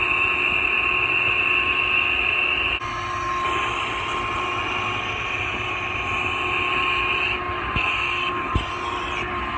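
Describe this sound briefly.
A shop-vac-powered upholstery extractor running steadily with a high motor whine while its clear hand tool is drawn across a wet fabric couch cushion, sucking up cleaning solution.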